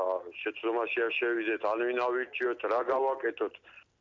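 Speech only: one voice talking without a break, stopping right at the end.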